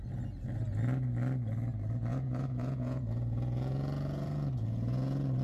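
A four-wheel-drive vehicle's engine running on the throttle, its pitch holding steady, then dipping and rising again near the end. A few knocks are heard about a second in.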